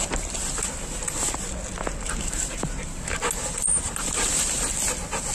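German Shepherd panting with its tongue out, with scattered short clicks and rustles throughout and one sharp click about three and a half seconds in.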